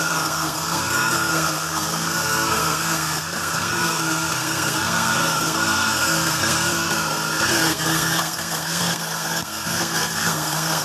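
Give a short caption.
Backpack brush cutter's Mitsubishi TU43 two-stroke engine running at high speed, spinning a nylon-line trimmer head through grass; the engine note wavers slightly as the line meets the grass.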